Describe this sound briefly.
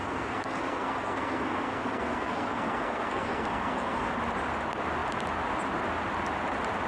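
Shallow creek water rushing steadily over rocks through a small riffle.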